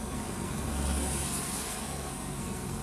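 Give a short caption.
Steady mechanical hum of a running engine.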